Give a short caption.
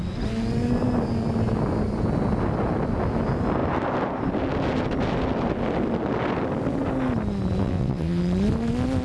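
FPV multirotor drone's electric motors and propellers whining.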